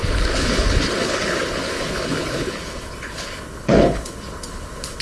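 Wind and sea rumble on the microphone fading out, then a quiet kitchen with a single sharp clunk, like a pan or dish set down on the counter, about three and a half seconds in.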